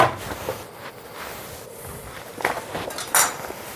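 A few short knocks and clinks of a metal spoon against a glass mixing bowl of raw meatball mixture, one shortly after the start and two near the end, the last the loudest.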